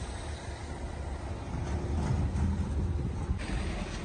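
Coach bus engine idling with a steady low rumble, with a short hiss about three and a half seconds in.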